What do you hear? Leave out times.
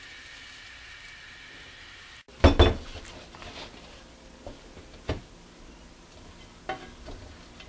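Gas stove burner hissing steadily as dango skewers are toasted over its flame.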